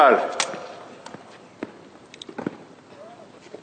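The drawn-out end of a shouted parade command, its echo ringing off for about a second. After it come only a few faint, scattered taps.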